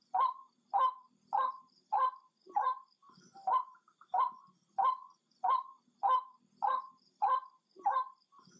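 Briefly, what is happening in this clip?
White-breasted waterhen calling.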